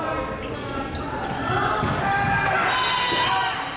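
Players' voices shouting and calling during a volleyball rally, louder in the second half, echoing in a large gym, with a few thuds of the volleyball in play.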